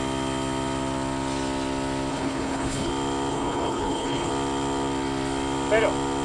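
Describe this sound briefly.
Pickup engine idling with a few heavy thumps.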